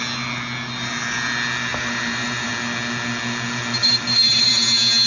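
Dremel rotary tool with a cutting stone running with a steady high whine, grinding down a dogface puffer's overgrown dental plate. About three and a half seconds in it turns louder and harsher as the stone bears on the tooth.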